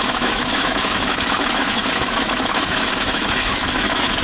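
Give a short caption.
Red drum kit and electric guitar dragged along wet asphalt: a loud, unbroken grinding scrape, with the guitar's pickups, recorded through line, turning the body scraping the road into a dense electric noise.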